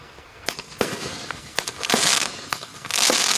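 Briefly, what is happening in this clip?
238-shot compound fireworks cake firing. First comes a rapid run of sharp pops and bangs.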